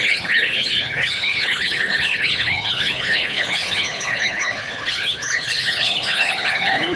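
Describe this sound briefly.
Many caged white-rumped shamas (murai batu) singing at once, a dense, unbroken mass of overlapping whistles, chirps and rapid trills.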